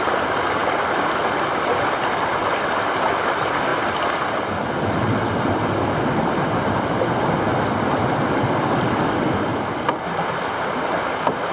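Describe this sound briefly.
Mountain stream rushing over rocks, a steady noise throughout.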